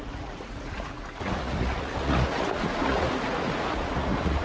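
Wind buffeting the microphone over choppy sea water washing against a rocky seawall; the rumble grows louder about one and a half seconds in.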